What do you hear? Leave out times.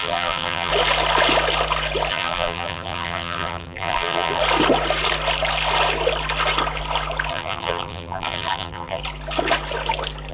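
Brown bear cub splashing and thrashing in a shallow muddy pool.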